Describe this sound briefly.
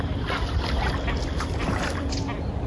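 A fishing reel being wound in on a carp rod, faint: light irregular clicks with a low hum that comes and goes.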